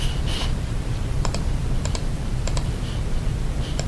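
Computer keyboard keystrokes and mouse-button clicks: a few separate sharp clicks, some in quick pairs, over a faint low hum.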